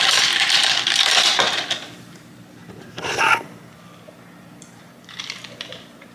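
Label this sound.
ice in glass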